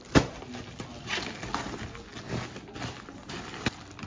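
Plastic packaging crinkling and rustling as it is handled, in short flurries, with a sharp knock near the start as a phone is set down on a stone countertop and another knock near the end.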